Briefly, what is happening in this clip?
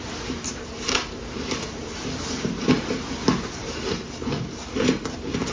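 Crunching and crackling of fine white shaved ice being scooped and squeezed into a packed ball by hand, with many small crisp clicks. There are three louder crunching stretches.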